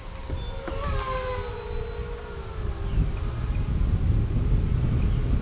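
Electric motors of an FPV racing quadcopter whining, the pitch falling slowly over a couple of seconds. Under it, a low rumble of wind on the microphone grows louder.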